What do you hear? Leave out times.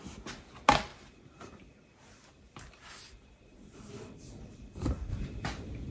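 Scattered light knocks and clicks of kitchen items being handled on a counter.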